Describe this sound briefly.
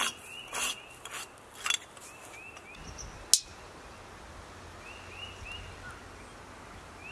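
Tape measure being handled on a sawn oak slab, giving a few sharp clicks.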